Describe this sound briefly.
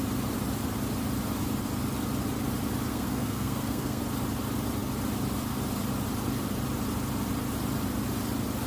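Engine of the wooden water bus Tuula II running at a steady speed: an even low drone with a steady hiss over it.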